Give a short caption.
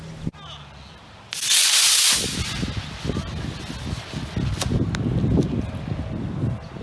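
Model rocket launch on an A8-3 black-powder motor.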